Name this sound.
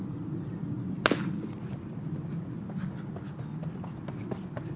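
baseball bat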